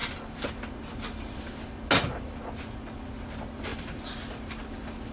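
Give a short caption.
Hand-operated French fry cutter pressing potatoes through its blade grid: a series of separate sharp clacks and knocks.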